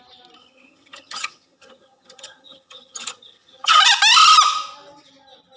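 Male green junglefowl crowing once, a single short crow of about a second, about four seconds in.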